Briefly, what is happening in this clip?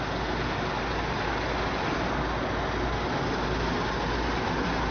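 Heavy truck's diesel engine running steadily.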